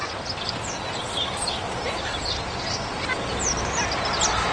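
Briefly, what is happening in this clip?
Small birds chirping and singing.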